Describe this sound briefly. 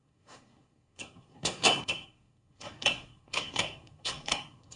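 Sharp metallic clicks from hand work on alternator parts. A few come singly early on.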